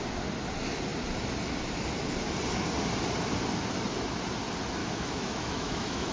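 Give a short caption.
Surf breaking along a sandy beach.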